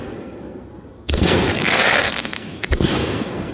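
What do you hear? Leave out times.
Aerial fireworks bursting in a run of sharp bangs.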